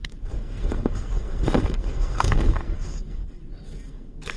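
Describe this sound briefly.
Hands crushing and crumbling reformed gym chalk blocks in loose chalk powder: irregular dry crunches and crackles, with a few louder clusters of crunching.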